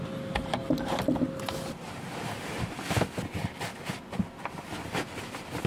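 Rustling of a puffy jacket and its hood being pulled on, with scattered clicks and knocks from moving about and handling gear. A faint steady hum runs through the first two seconds.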